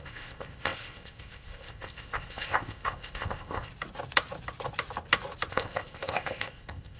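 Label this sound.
hand tools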